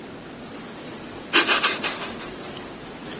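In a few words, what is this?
cat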